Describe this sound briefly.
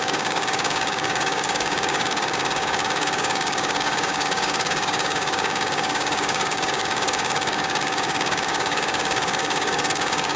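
Movie projector running: a steady mechanical whir with a constant tone, unchanged throughout.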